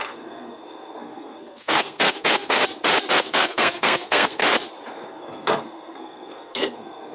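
Compressed-air blow gun fired through a piston oil cooling jet fitting in about a dozen quick hissing puffs, about four a second, blowing it clear and pushing its spring check valve open to show it isn't sticking. A few light clicks come before and after the puffs.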